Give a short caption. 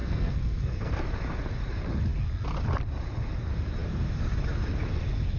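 Wind buffeting an action camera's microphone over the rumble of a downhill mountain bike's tyres on a dirt trail and the rattle of the bike over rough ground, with a few sharper knocks from bumps.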